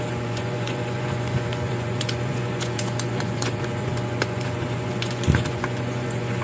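Light scattered clicks and taps of an SJCam battery being pushed and fiddled into the plastic slot of its dual charger, with a soft knock about five and a half seconds in. The battery won't seat because it is upside down. A low steady hum runs underneath.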